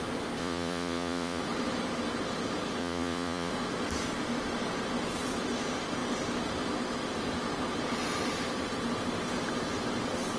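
Steady background hiss with a faint low hum, like room tone, and one faint click about four seconds in.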